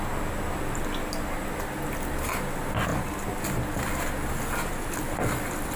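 A hand squishing and kneading a wet pakora mixture of mashed raw potato, onion and gram flour in a steel bowl, with a few light clicks.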